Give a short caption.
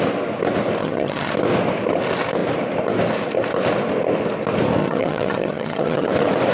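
Many fireworks and firecrackers going off at once: a dense, continuous crackle of bangs with no let-up.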